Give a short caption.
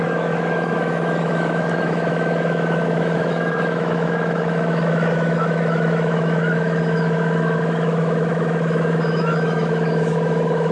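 Asphalt paver's diesel engine running at a steady speed: a constant drone with steady higher tones above it.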